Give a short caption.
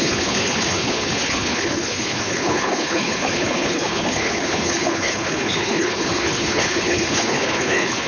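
Freight train of covered hoppers and tank cars rolling past close by: a steady rumble and clatter of steel wheels on the rails.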